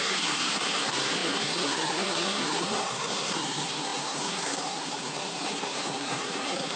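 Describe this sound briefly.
Electric motors and gearboxes of battery-powered ride-on toy vehicles whining steadily as they drive across the court, with their plastic wheels rolling.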